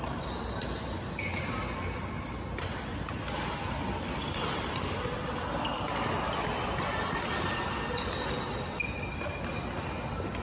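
Badminton rally: sharp cracks of rackets striking the shuttlecock every second or so, the loudest about eight and a half seconds in, with short squeaks of court shoes on the floor over the hum of a large hall.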